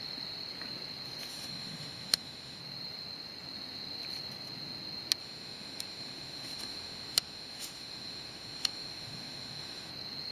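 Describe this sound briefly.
Crickets trilling in a steady, high-pitched chorus without a break.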